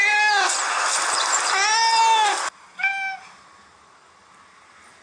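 Recorded cat meows played from a smartphone animal-sounds app: two long meows that rise and fall in pitch, then an abrupt cut and one short, fainter meow about three seconds in.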